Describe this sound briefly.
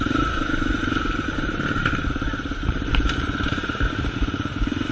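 Dirt bike engine running while riding, picked up by a camera mounted on the handlebars, with clattering from the rough ground.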